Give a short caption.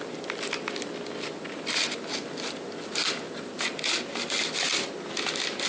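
Syrian hamster gnawing and scraping its teeth on the hard crust of a large round loaf, unable to bite through: a string of small, irregular crunches, scratches and crinkles. A faint steady hum lies underneath.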